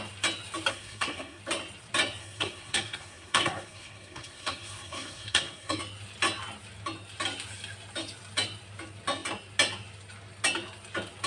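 Metal spatula scraping and knocking against a stainless steel pot as onions and mushrooms are stirred while frying in a little oil, in irregular strokes about twice a second over a light sizzle. A steady low hum runs underneath.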